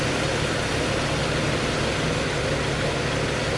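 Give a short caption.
Car ferry's engine running with a steady low drone, heard from the deck while the ferry is under way.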